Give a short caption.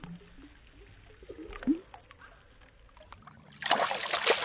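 Hooked bass thrashing and splashing at the water's surface beside the boat, in several bursts of splashing.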